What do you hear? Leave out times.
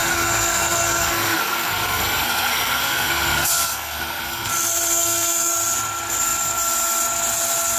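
Onefinity CNC's router spindle, set to 18,000 rpm, whining steadily as a single-flute upcut spiral bit cuts 3/8-inch cast acrylic.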